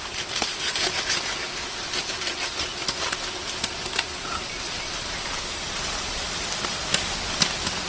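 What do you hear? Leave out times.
Onion masala frying in a large metal pot over a wood fire: a steady sizzle with scattered pops and crackles.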